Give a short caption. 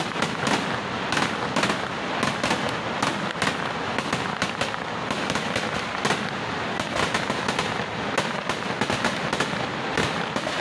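Aerial fireworks shells bursting in a dense, unbroken barrage, with many closely packed bangs and crackles throughout.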